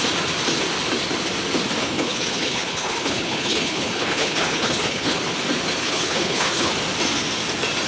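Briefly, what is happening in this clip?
Freight train's covered hopper cars rolling past: a steady, loud noise of steel wheels on rail with a running clatter.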